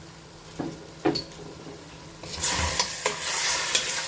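A couple of light knocks, then about two and a half seconds in a wooden spatula starts stirring mutton pieces in hot ghee in a stainless steel pressure cooker. The meat sizzles steadily, with scraping against the pot.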